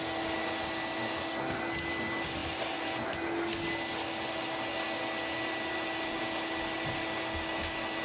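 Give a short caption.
Vacuum cleaner running steadily through its hose, a constant rushing suction with a steady motor whine.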